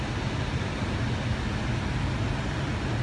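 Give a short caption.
Steady cockpit noise of an Airbus A319 on approach: engine and airflow noise with a strong low hum, unchanging in level.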